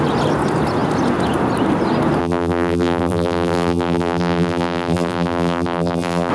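Small birds chirping in many short, quick chips over a steady background rush of outdoor ambience.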